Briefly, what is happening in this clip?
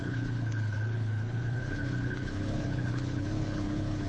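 Polaris RZR side-by-side engine running steadily at a trail pace, its pitch swelling and easing a little.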